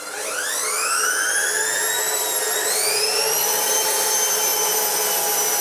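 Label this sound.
electric motor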